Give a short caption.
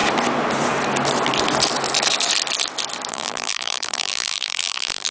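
Foil trading-card pack crinkling as it is handled and torn open.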